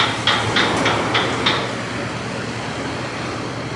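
Wind noise on the microphone, steady and even. A run of quick clicks, about four a second, sounds over it for the first two seconds and then stops.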